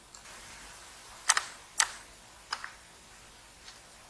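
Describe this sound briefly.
Computer mouse clicking.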